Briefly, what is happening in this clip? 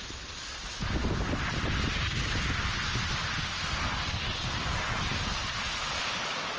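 Wind buffeting the camera microphone over a steady hiss of skis sliding on snow.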